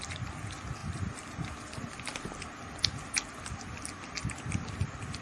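Kittens licking and lapping at a soft ice-cream bar: irregular small wet clicks and smacks, over a low background rumble.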